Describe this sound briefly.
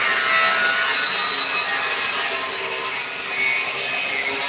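Angle grinder cutting a thin steel drum. Its whine sags and recovers as the disc bites into the metal, and it eases off briefly a few times.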